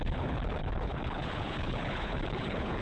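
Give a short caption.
Steady rushing road and engine noise of a moving car.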